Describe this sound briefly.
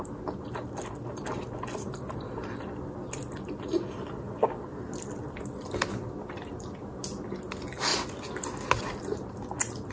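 Close-up eating sounds: chewing and slurping spaghetti carbonara, with scattered short clicks from a fork in a paper cup, over a steady low background hum.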